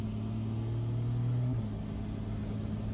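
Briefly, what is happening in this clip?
Dodge Ram's 5.9 Cummins diesel engine pulling down the road, heard from inside the cab.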